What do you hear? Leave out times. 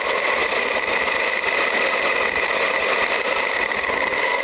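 Traxxas UDR RC truck driving over sand and gravel, heard from its own onboard camera as a steady noisy hiss with a constant high tone.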